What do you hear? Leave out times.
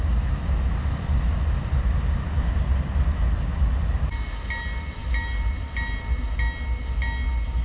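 CSX diesel-electric locomotives idling with a steady low rumble.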